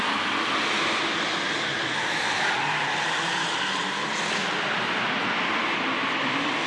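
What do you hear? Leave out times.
Rally car engine revving hard, its pitch rising and falling as the car is driven through tight turns, with tyres squealing and skidding on the track.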